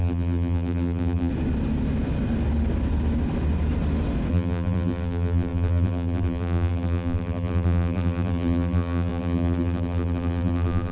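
Volvo B7TL bus's engine running under way, heard from inside the bus: a steady low drone with a faint high whine from the engine cooling fan, which is trying to 'hoover', on the edge of its vacuum-cleaner-like whine.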